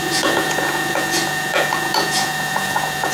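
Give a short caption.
Small hard-plastic Kinder Surprise toy pieces clicking and tapping against each other as they are handled and fitted together.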